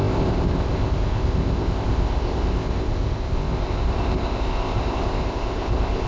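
Honda VFR1200X motorcycle cruising at a steady speed: the V4 engine's low hum under a steady rush of wind, heard from a helmet-mounted camera.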